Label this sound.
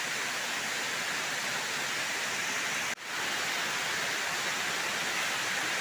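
rain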